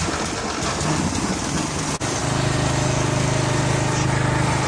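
Small gasoline engine on a home-built log splitter starting up the moment it is cranked and then running steadily, now that its spark plug lead is connected. The sound drops out for an instant about two seconds in, then goes on steady and a little stronger.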